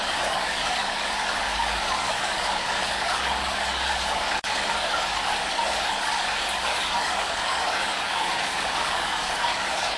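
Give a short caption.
Water spilling down the many small cascades of a slate stone water-wall fountain onto the pebbles of its basin: a steady trickling and splashing, with a faint steady hum underneath.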